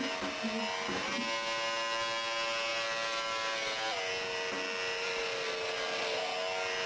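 Electric hair clippers running with a steady buzz, the pitch dipping slightly about three and a half seconds in.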